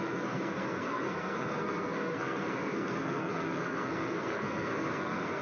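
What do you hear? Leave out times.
Steady, continuous street ambience of a roadshow procession: a dense, unbroken wash of vehicle engine noise and crowd din, with no single sound standing out.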